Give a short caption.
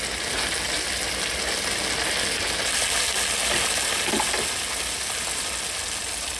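Mapo soft-tofu sauce, thickened with starch slurry, bubbling and sizzling in a wok as it boils, with scattered small pops. A silicone spatula stirs it.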